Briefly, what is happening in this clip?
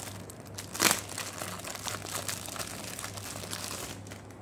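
Clear plastic packaging crinkling as it is handled and pulled off an HDMI cable and a TV remote.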